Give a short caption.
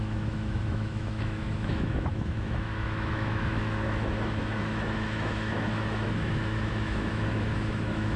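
Outboard motor of a Progress aluminium motorboat running steadily under way, with wind on the microphone and rushing water.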